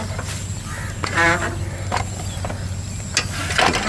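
Two short animal calls about a second and a half apart, the second higher-pitched, then a few sharp clicks near the end.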